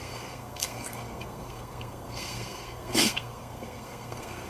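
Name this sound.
chewing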